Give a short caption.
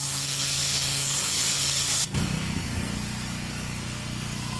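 High-pressure water jet hissing onto concrete block paving, with the pressure washer's motor and pump humming steadily underneath.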